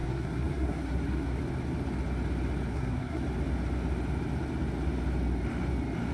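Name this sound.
diesel engine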